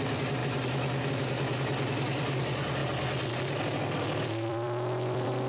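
Supercharged Hemi V8 of a hot-rod pickup running at idle. A little under four and a half seconds in, its note changes and slowly rises as the engine picks up a little speed.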